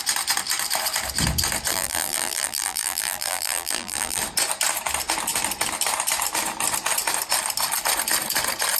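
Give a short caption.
Powdered-sugar sifter being shaken over a roll.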